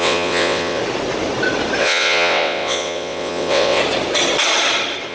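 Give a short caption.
Steel barbell and iron weight plates knocking against a squat rack: a few separate sharp metal clanks spread out over the time, one with a short ring after it.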